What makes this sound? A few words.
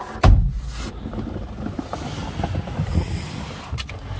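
handling noise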